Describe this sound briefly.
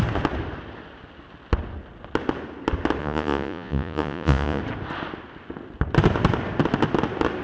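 Aerial fireworks shells bursting in rapid volleys of sharp bangs.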